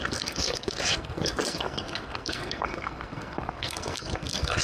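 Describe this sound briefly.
Close-miked eating: a person biting into and chewing pieces of spicy pork, a quick irregular string of short clicks and smacks.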